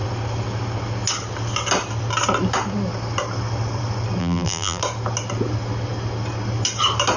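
A metal spoon clinks against a bowl as fried shrimp are stirred and scooped, giving scattered sharp clinks in small clusters. A steady low hum runs underneath.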